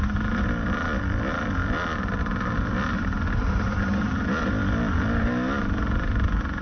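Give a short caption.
Kawasaki KDX 220 two-stroke single-cylinder dirt bike engine under way on a trail, its pitch rising and falling continually as the throttle is opened and closed.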